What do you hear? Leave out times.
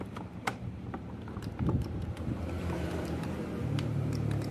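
Hard plastic clicks and knocks as cordless-tool battery packs are handled and set down.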